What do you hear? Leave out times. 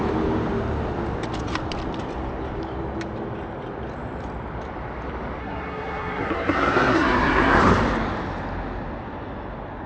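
Road traffic: cars passing close by over a steady road hum.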